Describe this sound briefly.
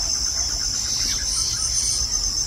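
Steady high-pitched insect chorus, a continuous fast-pulsing trill.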